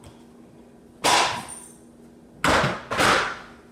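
Three sharp knocks, the second and third close together, each trailing off in a brief rustle: a plastic-and-cardboard Nerf dart refill box being handled and knocked against a tabletop.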